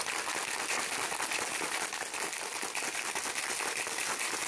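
Ice cubes and water rattling inside a lidded drink bottle as it is shaken hard, a fast, continuous clatter.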